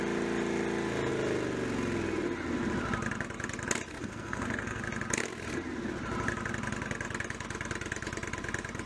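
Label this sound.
motorcycle exhaust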